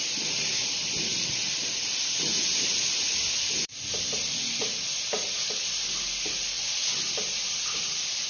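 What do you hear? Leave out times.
Grated carrots and chopped onion sizzling in hot oil in a non-stick frying pan.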